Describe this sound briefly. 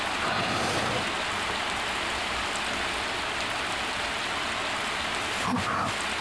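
Light rain falling, a faint steady hiss.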